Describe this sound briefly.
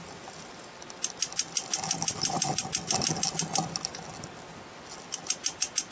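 Hand tool clicking during work on an excavator's boom cylinder.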